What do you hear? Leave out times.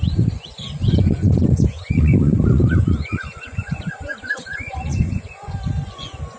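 Birds chirping and calling, with several quick repeated trills.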